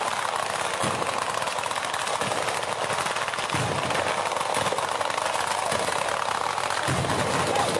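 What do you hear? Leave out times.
Batteria alla Bolognese: chains of ground firecrackers going off in a dense, continuous volley of bangs, too fast to count.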